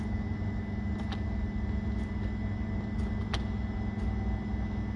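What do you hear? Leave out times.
Steady electrical and mechanical hum of a powered Hoefler EMZ 632 gear checking machine and its computer, with a faint high whine and a few small scattered clicks.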